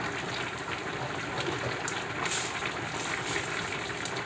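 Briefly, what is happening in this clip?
Steady bubbling hiss of food cooking on the heat.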